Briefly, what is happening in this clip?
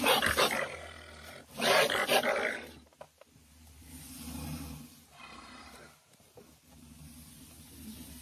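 A wild animal caught in a log box trap growls and snarls.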